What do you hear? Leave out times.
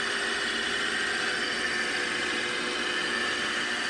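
CNC milling machine spindle turning a boring bar that is cutting an aluminium engine-block cylinder bore, lubricated with light cutting oil. It makes a steady machining whine with a strong high tone.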